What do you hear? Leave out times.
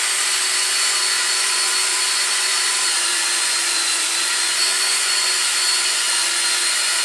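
Cordless drill spinning a pinstripe-remover disc against an alloy wheel rim, burning off leftover wheel-weight adhesive. A steady whine that dips slightly in pitch a couple of times as it is pressed in.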